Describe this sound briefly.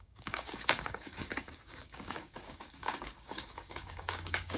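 A paper bag crinkling and rustling as it is handled and opened, with irregular sharp crackles.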